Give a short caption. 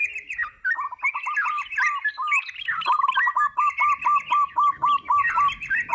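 Yellow-vented bulbuls singing a loud, bubbly chatter of quick warbled phrases, one after another with a few brief pauses, several birds overlapping.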